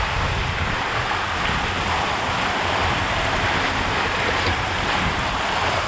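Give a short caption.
Rushing, hissing water of the bow wave and wake of an RS K6 sailboat moving fast, with wind buffeting the microphone in a low rumble.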